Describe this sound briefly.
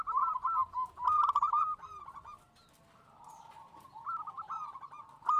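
Zebra dove (perkutut) singing.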